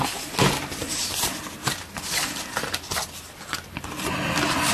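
Paper and crafting supplies being handled on a work table: a sharp knock about half a second in, small clicks, then soft rustling of paper sheets that gets louder near the end.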